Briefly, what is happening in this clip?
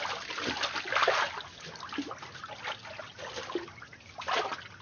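Water splashing and sloshing as a person wades through a shallow pool.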